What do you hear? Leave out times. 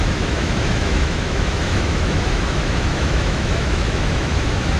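Huka Falls: the Waikato River pouring out of its narrow volcanic-rock ravine over the falls into the churning pool below, a steady, loud roar of rushing water that does not change.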